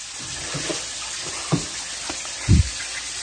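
A faint steady hiss, with a few light knocks and one duller thump about three quarters of the way through.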